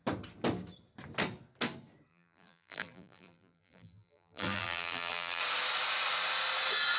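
Handheld electric circular saw switched on about four and a half seconds in, its motor whine rising as it spins up, then cutting through plywood for about three and a half seconds before stopping sharply. Before it, several sharp knocks on wood.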